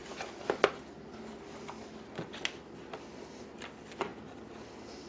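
Paper and cardboard board-game components being handled: light rustling with a handful of small sharp clicks and taps scattered through.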